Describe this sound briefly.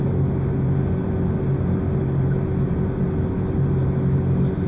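Steady low background hum with a few light clicks and ticks from small wire-lead components being handled on the workbench.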